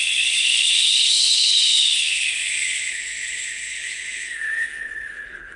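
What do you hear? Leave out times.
A whistling tone over a hiss.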